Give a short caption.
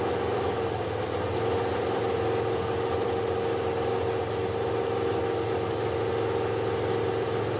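1970 BRM P153 Formula 1 car's 3-litre V12 idling in a stationary car, its engine speed dropping and picking up slightly a few times.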